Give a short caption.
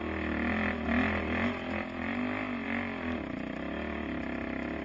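Honda TRX450ER quad's single-cylinder four-stroke engine being ridden at speed with wind rushing over the microphone.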